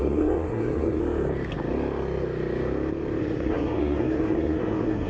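Kawasaki KLX300's single-cylinder four-stroke engine running at fairly steady revs while the bike is ridden over rocky trail, with wind rumbling on the action camera's external microphone.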